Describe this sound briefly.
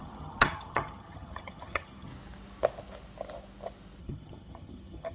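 Small clicks, taps and rustles of pencils, markers and a fabric pencil case being handled on a table.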